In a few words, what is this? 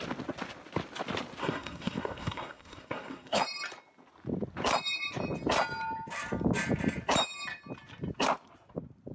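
gunshot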